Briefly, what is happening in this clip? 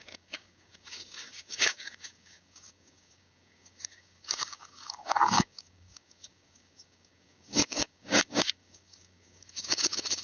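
Handling of plastic surprise-egg capsules and candy wrappers: scattered clicks and taps.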